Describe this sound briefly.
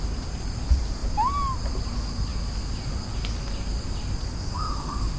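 Outdoor ambience: a steady high-pitched insect drone over a low rumble.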